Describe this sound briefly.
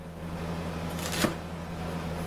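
Chef's knife chopping a shallot on a plastic cutting board.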